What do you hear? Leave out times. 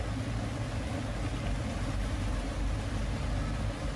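Steady noise of light rain falling on a pond, with wind rumbling on the microphone.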